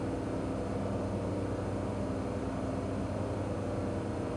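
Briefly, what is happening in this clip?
Steady low machinery hum of running plant equipment.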